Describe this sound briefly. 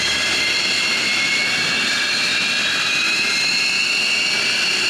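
F-15J Eagle jet engines running on the ground during engine start: a loud, steady high-pitched whine made of several tones.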